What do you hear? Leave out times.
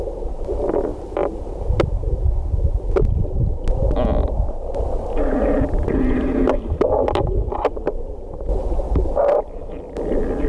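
Underwater noise picked up by an action camera in its waterproof housing: a low rumble of moving water with many scattered sharp clicks.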